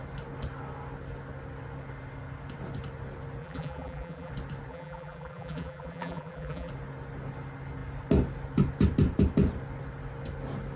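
Computer mouse and keyboard clicks: scattered single clicks, then a quick run of louder clicks about eight seconds in, over a faint steady hum.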